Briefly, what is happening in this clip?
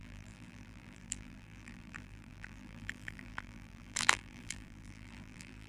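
Hard plastic clicks and snaps from a Scian NB810B mesh nebulizer as its clear medicine cup is worked loose and pulled off the base, with light handling ticks between.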